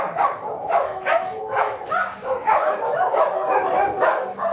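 A crowd of dogs barking and yipping at once in a dense, overlapping, continuous chorus.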